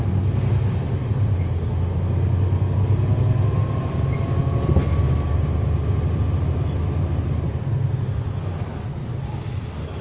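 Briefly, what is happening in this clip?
Cummins ISL9 inline-six diesel engine of a NABI 40-SFW transit bus heard from the rear seats, pulling the bus along as a steady low drone.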